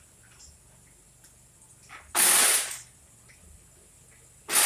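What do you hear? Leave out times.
A series of sharp bangs at irregular intervals.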